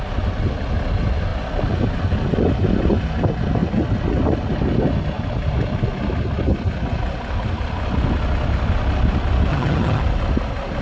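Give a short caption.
Renault Premium truck's diesel engine idling steadily.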